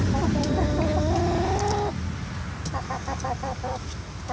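Barred Rock and Australorp hens calling close by: one drawn-out, slightly rising call for about two seconds, then short bursts of quick clucks about three seconds in and again near the end.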